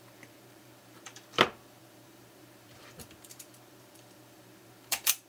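Sharp clicks of small metal hand tools on a workbench, as side cutters are picked up and used on a short length of wire for a bodge repair: one loud click about one and a half seconds in, then two quick pairs of clicks near the end. A low steady hum sits underneath.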